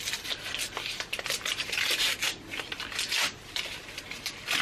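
Wrapping on a small gift package being torn open and crinkled by hand: a quick, irregular run of crackles and rustles, with a couple of louder rips past the middle and near the end.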